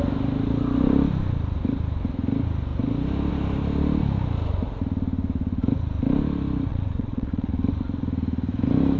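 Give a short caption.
Yamaha WR155R's single-cylinder engine through an aftermarket racing exhaust, ridden at low speed with the throttle opened and closed again and again, so the engine note rises and falls.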